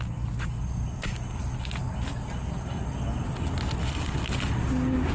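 A steel digging bar jabbing into the soil to dig out a bamboo shoot: one sharp strike about a second in, then a few faint knocks.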